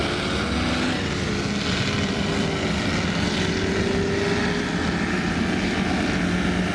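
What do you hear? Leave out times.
Offshore racing powerboats' engines running hard as the boats accelerate past one after another. Several engines overlap at a steady level, and their pitch rises and falls again and again as each boat throttles up and goes by.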